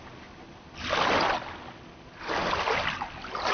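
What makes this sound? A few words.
sea waves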